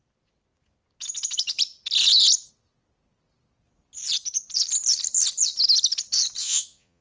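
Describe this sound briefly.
European serin singing.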